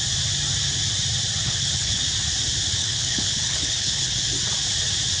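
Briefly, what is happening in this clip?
Steady chorus of insects, a continuous high-pitched drone that holds level throughout.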